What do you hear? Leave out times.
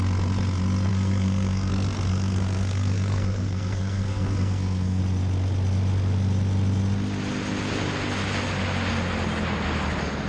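Briggs & Stratton LO206 single-cylinder four-stroke kart engine running on track, heard on board.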